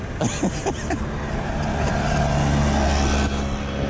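A small three-wheeler tuk-tuk engine running as it passes on the road, swelling over steady traffic noise, with a few sharp knocks about half a second in.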